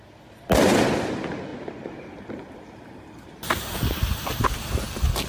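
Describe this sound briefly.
A homemade firework shell fires from a mortar tube with a sharp bang.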